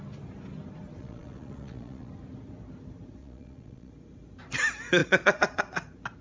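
A low steady hum, then a little past the middle a loud, wavering vocal outburst of about a second and a half from a person, followed by a few sharp clicks.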